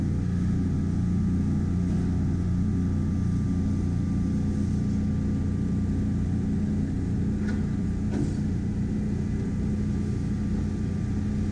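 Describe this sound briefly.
Carter Day fractionating aspirator, an electric impeller-type grain aspirator, running: a steady loud hum of its motor-driven impeller and air flow.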